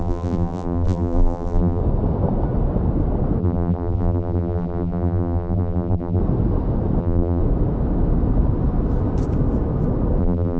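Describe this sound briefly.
Underwater ambience: a steady low rumble and wash.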